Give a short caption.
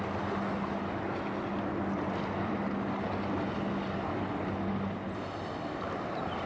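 Steady background noise of wind and water with a faint, low, steady hum of distant ship engines.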